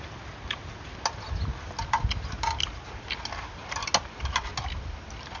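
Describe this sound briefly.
Chopsticks clicking and scraping against a tabletop grill pan as food is picked up, with chewing: a series of short, irregular clicks and taps.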